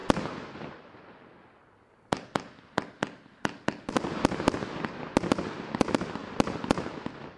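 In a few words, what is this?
fireworks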